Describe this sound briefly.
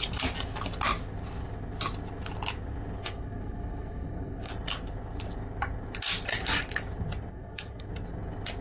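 Thin plastic film and a clear plastic takeaway lid crinkling and tearing as a convenience-store noodle bowl is unwrapped. The handling comes in short bursts with quiet gaps.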